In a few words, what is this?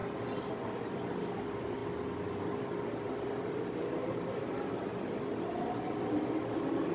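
subway train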